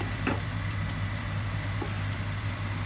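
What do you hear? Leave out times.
A spatula stirring vegetables in a frying pan, knocking against the pan a few times.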